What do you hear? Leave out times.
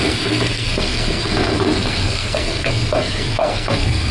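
Sliced spring onions frying in hot oil in a nonstick wok.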